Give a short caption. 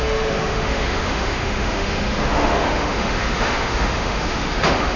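Outdoor ambience: a steady low rumble.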